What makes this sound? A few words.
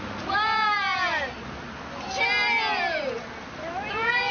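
meow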